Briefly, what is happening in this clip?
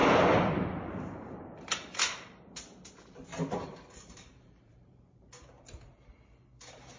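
A single shot from a 1940 K98 Mauser bolt-action rifle in 7.92×57mm, very loud.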